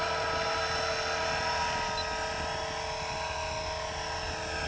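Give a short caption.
Radio-controlled model helicopter in flight: a steady high whine from its motor and rotor.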